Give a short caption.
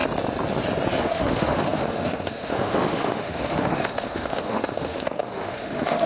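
Skateboard wheels rolling fast down a road hill: a loud, steady rolling noise with a few brief dips.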